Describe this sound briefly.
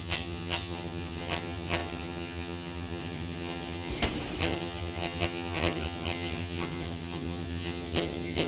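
A Fujikyu 6000 series electric train (ex-JR 205 series) approaching and rolling into the station. Its running noise grows steadily louder.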